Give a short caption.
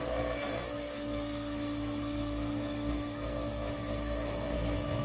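Onefinity CNC router spindle running at 18,000 rpm, a steady whine, as its spiral bit mills a pocket into an end-grain larch block, with the noise of the bit chewing through the wood.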